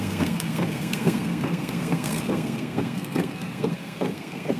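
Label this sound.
hail and rain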